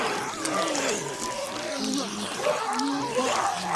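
Overlapping wordless growls and moans from voices, sounding one after another throughout.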